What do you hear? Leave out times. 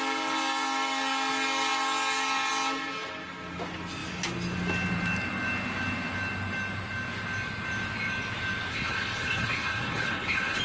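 A diesel locomotive's horn blows two long blasts.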